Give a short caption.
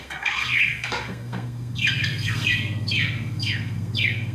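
Budgerigars chattering with irregular chirps and warbles.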